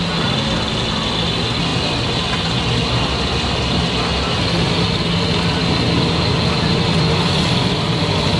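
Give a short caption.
Steady engine hum, a low drone under a constant hiss.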